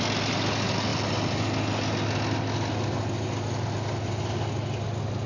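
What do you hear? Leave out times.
Timberwolf TW 190TVGTR tracked wood chipper's engine running steadily.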